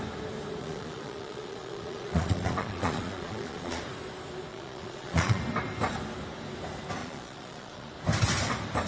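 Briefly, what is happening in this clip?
Monterrey step-tile roll forming machine running: a steady motor hum.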